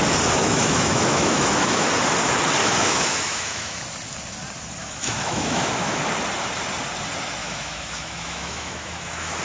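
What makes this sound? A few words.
ocean waves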